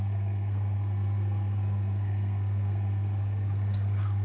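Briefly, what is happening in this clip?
Beko ECOWMB81445LW washing machine filling with water: a steady low hum over the sound of running water, with the drum at rest.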